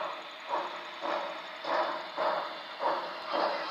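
Steam locomotive exhaust chuffing at a slow, even beat: about seven chuffs, a little under two a second.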